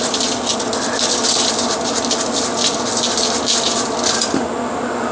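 Dry seasoning rub sprinkled from a shaker onto raw ribeye steaks and aluminium foil, the grains landing in a rapid, irregular patter of tiny clicks that stops about three-quarters of the way through.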